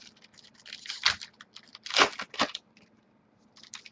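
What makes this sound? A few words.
card pack wrapper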